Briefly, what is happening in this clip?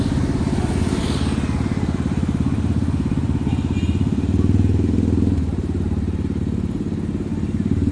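A vehicle engine running steadily close by, a rapid low pulsing that holds without a break.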